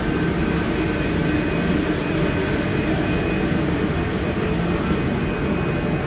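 A passenger ferry's diesel engine running under way as the boat pulls away from the pier: a steady low rumble with a faint, steady high whine over it.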